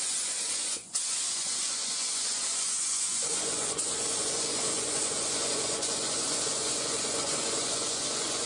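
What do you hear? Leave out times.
Gravity-feed air spray gun hissing steadily as it sprays primer surfacer onto a truck bed panel, with a few brief breaks.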